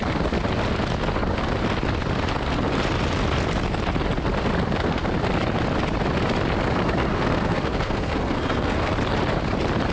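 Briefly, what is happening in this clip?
Wind buffeting the microphone of a 2019 Can-Am Ryker Rally three-wheeler cruising at highway speed, with the machine's engine and road noise under it. Loud and steady.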